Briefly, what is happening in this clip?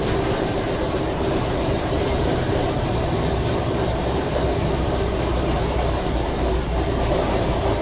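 B-17 bomber's Wright R-1820 Cyclone nine-cylinder radial engines running steadily at idle, heard from inside the fuselage.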